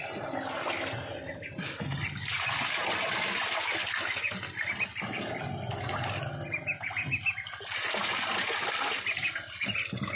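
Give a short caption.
Ducklings splashing and dabbling in shallow water.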